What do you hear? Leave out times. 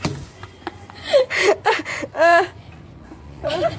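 Short exclamations from people's voices between quiet stretches.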